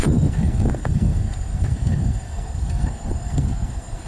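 Low, irregular wind rumble buffeting a camcorder microphone outdoors, starting abruptly as the footage cuts in.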